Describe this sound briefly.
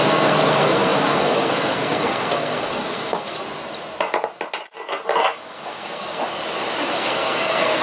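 Bus cabin noise of engine and road, fading steadily as the bus slows to a stop.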